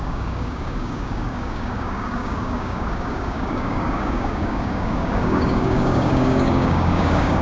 Traffic on Las Torres avenue during COVID-19 in phase 2 in León, Guanajuato. Mexico. In front of the Plaza Mayor shopping center.
This is a busy avenue. Although in this quarantine the difference in vehicular flow on this road is very noticeable.
(I stopped to record this while I was going to buy my mouth covers.)
I made this recording on April 14th, 2020, at 5:35 p.m.
I used a Tascam DR-05X with its built-in microphones and a Tascam WS-11 windshield.
Original Recording:
Type: Stereo
Esta es una avenida con mucho tráfico. Aunque en esta cuarentena sí se nota mucho la diferencia de flujo vehicular en esta vía.
(Me detuve a grabar esto mientras iba a comprar mis cubrebocas.)
Esta grabación la hice el 14 de abril 2020 a las 17:35 horas.
Guanajuato, México, 14 April